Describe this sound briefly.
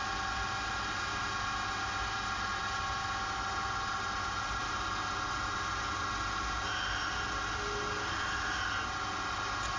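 Valve refacing machine running steadily, its motor and grinding wheel giving a steady hum with several held tones while the valve tips are ground.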